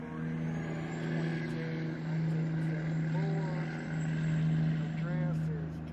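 A vehicle engine idling with a steady low hum, a little louder through the middle.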